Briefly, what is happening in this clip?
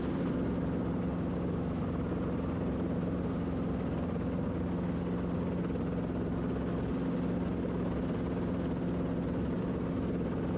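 Robinson R22 Beta II helicopter hovering, heard from inside the cockpit: a steady drone of the main rotor and its four-cylinder Lycoming piston engine.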